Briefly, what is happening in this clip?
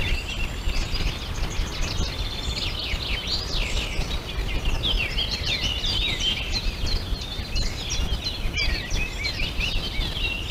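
Several songbirds singing at once: a continuous tangle of overlapping chirps and trills, with a low steady rumble underneath.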